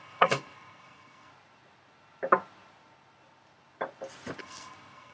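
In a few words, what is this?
hand tools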